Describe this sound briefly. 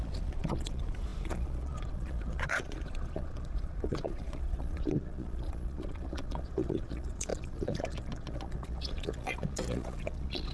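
Scattered sharp clicks and light knocks of a freshly caught fish and fishing gear being handled on a small boat's deck, over a steady low hum and water noise.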